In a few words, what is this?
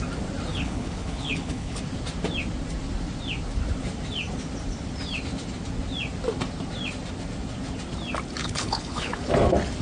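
chick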